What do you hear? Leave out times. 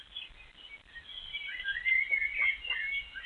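Songbirds singing: many short, high chirps and trills overlapping, with brief pauses between runs.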